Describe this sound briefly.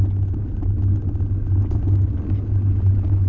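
Steady low rumble of a bike riding a rough dirt and gravel track, picked up by a camera mounted on it, with scattered sharp clicks and knocks from stones under the wheels.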